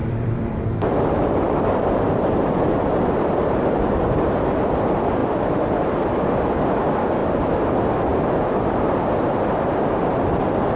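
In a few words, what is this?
rushing noise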